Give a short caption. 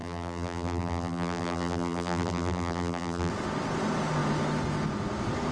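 Boat engine running with a steady low hum under an even wash of noise.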